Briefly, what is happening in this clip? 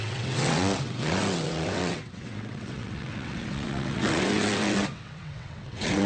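Monster truck engine revving hard over and over, its pitch climbing and dropping several times, with a handful of short, louder surges as it throws up dirt.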